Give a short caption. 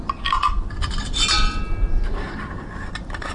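Brass Trangia-copy spirit burners, their lids and steel pot stands handled on a stone slab: a series of metallic clinks and scrapes, some with a brief ringing tone.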